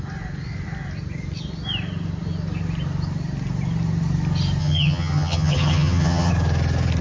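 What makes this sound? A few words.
bird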